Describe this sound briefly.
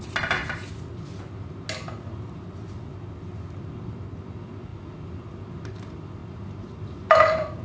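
A metal ladle clinking against cookware a few times while sweet-and-sour sauce is spooned over fried fish.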